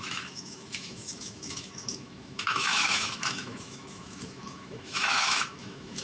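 Crisp rustling of fried shallots being sprinkled onto a dish, in three short bursts: at the start, about two and a half seconds in, and about five seconds in, with a few small clicks between.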